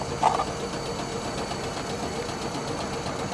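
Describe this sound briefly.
Steady mechanical hum from a parked, powered-up Peter Witt streetcar.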